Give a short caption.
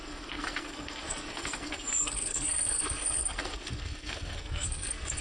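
Mountain bike rolling down a loose gravel track: tyres crunching over stones and the bike rattling.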